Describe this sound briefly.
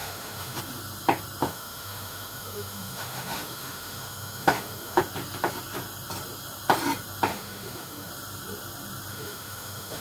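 Kitchen knife cutting through lamb-chop fat and knocking on a wooden chopping board: short, sharp irregular knocks in small clusters, over a steady faint hiss.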